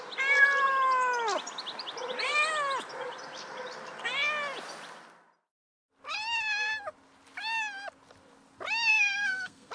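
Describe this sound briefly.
Recorded domestic cat meows played back from a cat-sounds app: three clips in turn, each a run of repeated meows rising and falling in pitch.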